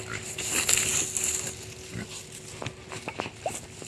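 Pigs rooting through dry leaves and soil: faint rustling and crackling, with a soft grunt about halfway through.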